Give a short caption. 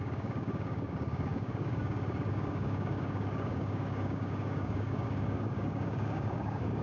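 A vehicle's engine running steadily as it drives along the road, with a constant low hum that does not change throughout.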